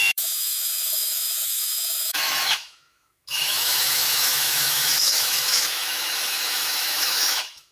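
Milwaukee Fuel brushless cordless drill spinning a small wire brush against a steel canning-jar lid, scrubbing the plating off down to bare metal. It runs in three stretches, stopping for about a second about two and a half seconds in and briefly again near the end.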